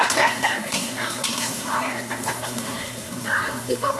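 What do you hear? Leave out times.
Zucchini slices sizzling in a pan on a gas range over the steady hum of the range hood fan, while a utensil stirs in a metal mixing bowl.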